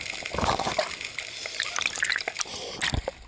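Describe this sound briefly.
Underwater water noise picked up through a camera housing: irregular gurgling and trickling, scattered sharp clicks, and a few louder splashy bursts.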